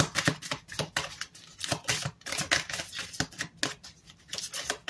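Tarot cards being shuffled in the hands, the cards slapping and sliding against each other in a long run of quick, irregular clicks.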